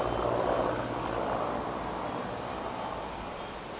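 A low, steady engine drone in the distance, fading gradually.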